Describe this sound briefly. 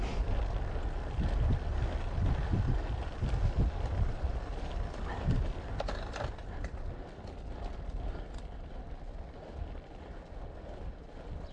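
Riding noise from a road bike on asphalt: wind rumble on the camera microphone and tyre hum.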